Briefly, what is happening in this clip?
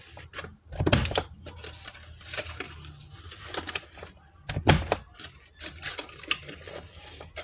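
Envelope punch board's corner-rounder punch pressed down on cardstock.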